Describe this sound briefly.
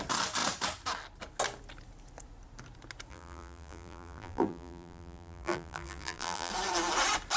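Cordless drill driver driving in the fixing screws of a wall-mounted enclosure, in four short bursts of rapid clicks.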